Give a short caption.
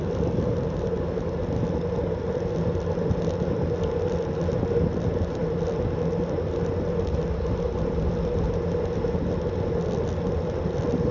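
Steady wind rush and tyre-on-road noise on a bike-mounted action camera's microphone while a road bike is ridden at speed.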